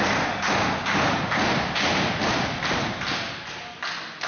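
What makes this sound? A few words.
thumps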